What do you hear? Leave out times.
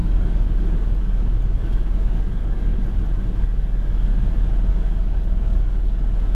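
Helicopter in flight heard from inside the cabin: a loud, steady engine and rotor rumble with a few steady whining tones above it.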